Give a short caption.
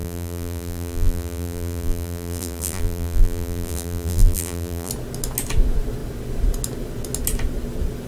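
Irregular clicks of a computer keyboard and mouse as vertices are selected and moved in Blender, over a faint steady low hum.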